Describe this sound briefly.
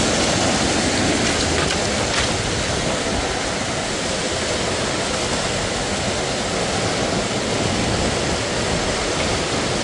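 Steady rushing of river water.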